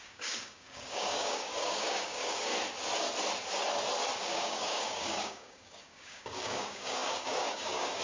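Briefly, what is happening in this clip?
Damp sponge float rubbed in small circles over a fresh hydraulic-lime skim coat.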